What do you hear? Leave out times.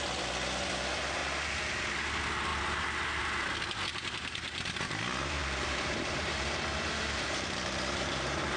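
Engine running steadily at a constant speed.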